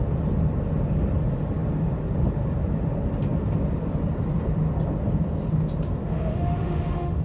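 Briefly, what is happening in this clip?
Steady low rumble of a moving public-transport vehicle heard from inside its passenger cabin.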